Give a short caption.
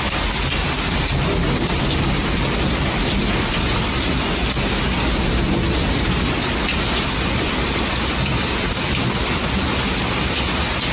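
Heavy rain pouring steadily, with scattered close drops ticking.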